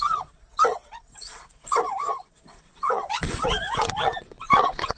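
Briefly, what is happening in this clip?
Hunting dogs yipping, whining and giving short barks in quick, excited bursts, working quarry hidden in a rock crevice.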